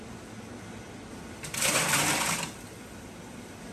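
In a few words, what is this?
food mincer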